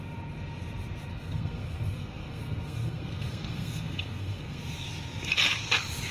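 Hand tools and scooter parts being handled on a cardboard sheet: a short cluster of scraping and rustling about five seconds in, over a steady low hum.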